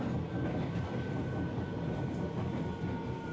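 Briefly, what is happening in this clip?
On-board running sound of a Tokyo Metro 17000 series train.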